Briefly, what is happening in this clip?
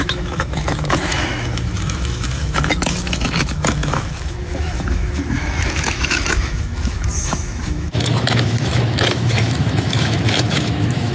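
Water spraying and splashing from a live water service line into a flooded hole while brass fittings are worked onto the poly pipe under pressure, with many scattered sharp metallic clinks from the fittings and a wrench.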